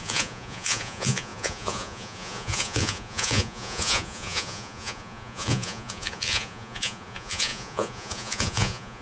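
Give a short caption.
3x3 plastic Rubik's-style cube being turned by hand: sharp, irregular clicks and clacks of the layers snapping round, coming in short clusters with brief pauses between.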